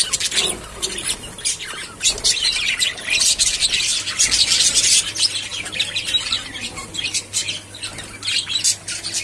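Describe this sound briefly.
A flock of budgerigars chirping and chattering: a dense, high-pitched twittering that swells and fades without pause.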